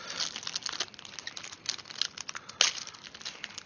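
Crackly snack-cookie packaging crinkling as it is torn open by hand: a rapid run of crackles, with one sharper, louder snap near the end.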